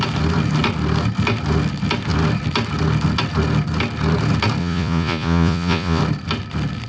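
Brushless front-load washing machine motor, hand-cranked as an AC generator, grinding as it turns. Two copper wires shorted across its output arc and crackle, with a click about twice a second. The sound stops suddenly near the end.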